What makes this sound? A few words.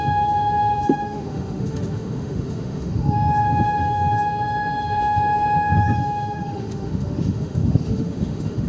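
train horn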